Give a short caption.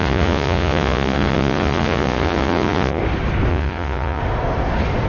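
Car driving on a road.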